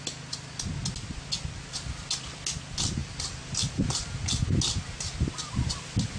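Short high chirps repeating evenly, about three a second, over irregular low rustling and knocks from hands handling a shell and knife. The rustling and knocks grow louder in the second half.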